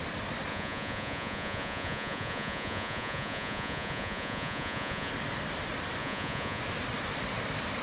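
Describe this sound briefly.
Steady rushing water, growing slowly louder.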